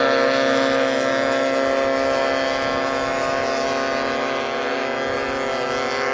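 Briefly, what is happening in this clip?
Racing outboard motor on a small race boat running at high revs: a steady, high-pitched engine drone with many overtones.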